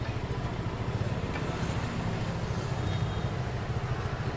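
A vehicle engine idling close by: a steady low rumble with a fast, even pulse.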